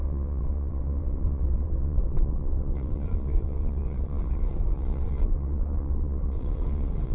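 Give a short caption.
Car cabin noise picked up by a windscreen dashcam while driving.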